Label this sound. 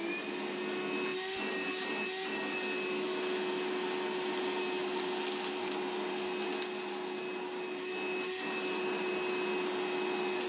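vacuum cleaner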